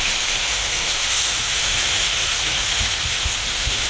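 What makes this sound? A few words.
frying chicken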